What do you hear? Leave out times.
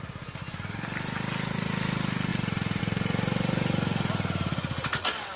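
Motorcycle engine running while the bike is ridden.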